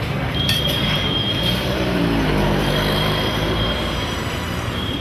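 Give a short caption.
Busy market street noise with a thin high-pitched squeal that comes and goes several times, and a couple of short metallic clicks.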